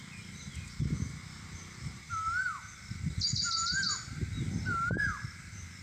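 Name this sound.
bird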